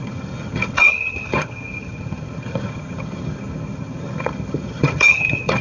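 A metal baseball bat hits a ball twice, about four seconds apart. Each hit is a sharp ping with a short ring, followed about half a second later by a duller knock.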